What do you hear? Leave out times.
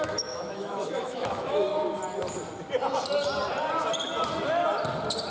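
A basketball bouncing on a wooden court, with indistinct voices of players and onlookers, in a large echoing sports hall.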